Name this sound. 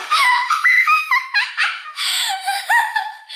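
girl laughing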